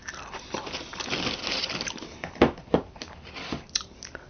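Aluminum foil crinkling softly under the burritos, with scattered small clicks and a couple of sharper ones near the middle.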